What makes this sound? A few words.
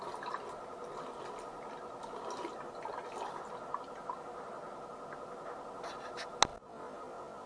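hum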